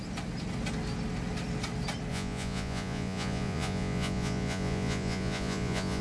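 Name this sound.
truck engine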